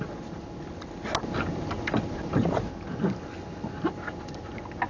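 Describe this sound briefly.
Knocks and clicks of longline fishing gear being handled against the wooden hull of a small outrigger boat.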